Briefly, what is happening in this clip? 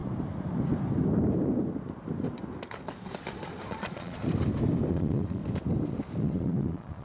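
Wind buffeting the microphone: a loud, gusting low rumble that surges and dips throughout.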